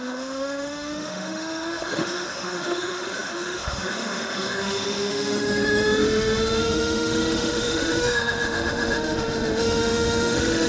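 Tuttio Soleil01 electric dirt bike's motor whining at full throttle in its top power mode (zone 3), the whine rising in pitch as it accelerates and then holding steady once it reaches about 26–27 mph. A low rushing noise grows in under it from about four seconds in.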